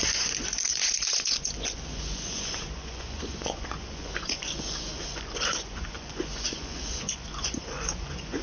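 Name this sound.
candy wrapper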